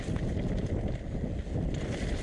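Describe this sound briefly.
Mountain bike descending a dirt trail at speed: a steady low rumble of tyres on the ground and air rushing past, with frequent rattling knocks from the bike over bumps.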